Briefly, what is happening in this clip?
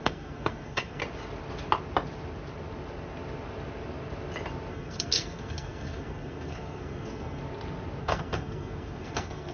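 Cleaver chopping braised beef offal on a thick round wooden chopping block.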